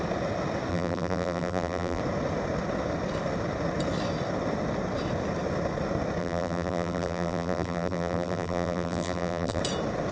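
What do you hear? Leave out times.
Primus Omnifuel stove burning steadily under a Trangia kettle, a constant rushing noise. A few sharp clicks of a fork against the frying pan come through it.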